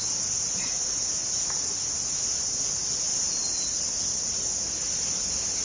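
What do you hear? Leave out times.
Steady, high-pitched insect chorus.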